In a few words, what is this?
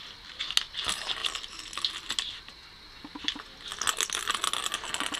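cat toy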